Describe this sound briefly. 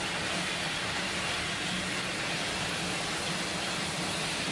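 Steam locomotive running, a steady rush of steam hiss and rail clatter.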